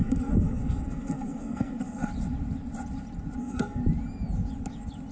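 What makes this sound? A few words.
tennis racket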